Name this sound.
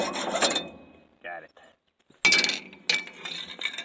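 hacksaw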